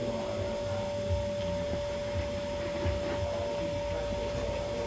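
A steady hum held at one pitch, with faint low rumbles underneath.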